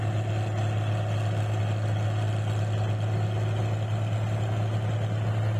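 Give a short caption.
A New Holland combine harvester's diesel engine running steadily with a strong low drone.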